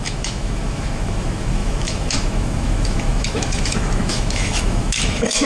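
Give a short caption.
Scattered sharp clicks and knocks from handling an STI Trojan pistol, metal on metal with a few knocks against a plastic barrel.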